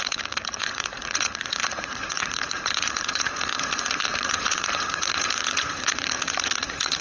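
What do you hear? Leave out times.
Raindrops striking a camera mounted on a moving motorbike in heavy rain.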